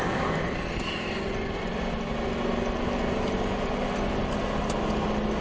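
Steady low rumble and hiss of the storm chasers' vehicle, with a faint engine hum underneath.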